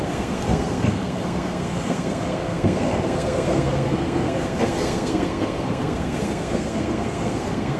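Hankyu 7000 series electric train running, heard from inside the passenger car: a steady rumble of wheels on rail with a single short knock about a third of the way in.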